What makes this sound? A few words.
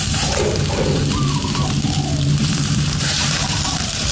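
grilling meat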